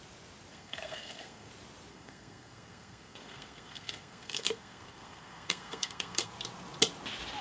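Sharp clicks and taps of a tool against a metal paint can, a few around the middle and then a quick run of about eight, the loudest near the end.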